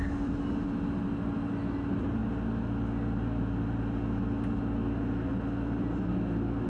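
Electric commuter train moving off slowly, heard from inside the driver's cab: a steady low rumble and hum, with a rising whine starting near the end as it gathers speed.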